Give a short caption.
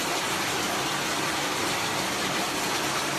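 Steady, even rushing noise of running water.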